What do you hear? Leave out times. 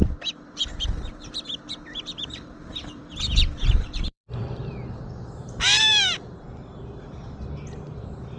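Wild birds calling at a backyard feeder.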